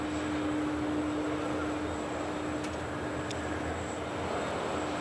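Steady jet aircraft noise on an airport apron: an even roar with a constant hum. Two faint short clicks come in the middle.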